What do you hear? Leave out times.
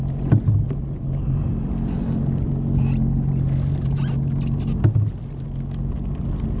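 Sea-Doo Fish Pro personal watercraft's Rotax engine running with a steady low hum, water churning and rushing around the hull.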